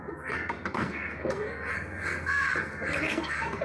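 A few harsh bird calls, with a sharp knock about a second in.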